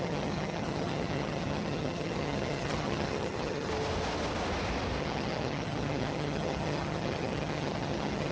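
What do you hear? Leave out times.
Autorack freight cars rolling past at close range: a loud, steady rumble of steel wheels on the rails with some clickety-clack.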